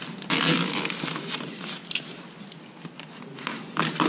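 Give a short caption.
Foil-insulated flexible ventilation duct crinkling and rustling as it is squeezed and worked by hand.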